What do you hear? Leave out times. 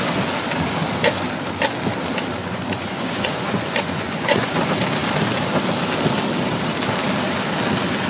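Heavy rain pelting a car's roof and windshield, heard from inside the cabin, with the steady hiss of the car's tyres running through standing floodwater.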